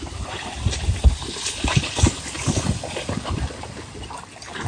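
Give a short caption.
Landslide: rocks and earth crashing down a hillside, an irregular run of heavy thuds and cracks over a rushing noise.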